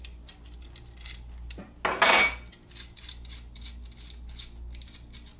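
A wrench and a steel welder ground clamp clinking as the clamp's 14 mm terminal nut is worked by hand: a run of small metal clicks and taps, with a louder metallic rattle about two seconds in.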